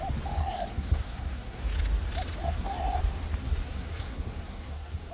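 A dove cooing: a low phrase of two short notes and one longer note, repeated about every two and a half seconds, with faint high chirps of a small bird.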